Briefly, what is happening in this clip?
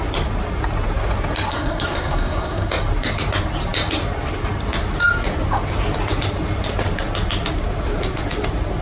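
Irregular sharp clicks and taps.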